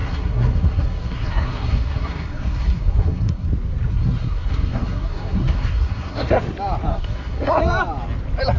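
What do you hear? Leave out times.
Wind buffeting the microphone on an open boat deck at sea, over the rush of waves against the hull.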